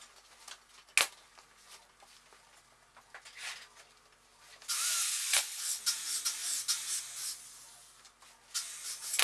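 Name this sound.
stapler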